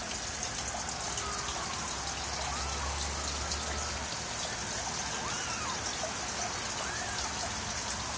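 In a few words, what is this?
kitten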